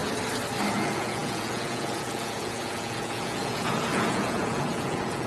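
Hydraulic scrap metal baler running steadily, its hydraulic power unit humming under load as the ram pushes a compressed bale of metal shavings out of the chamber.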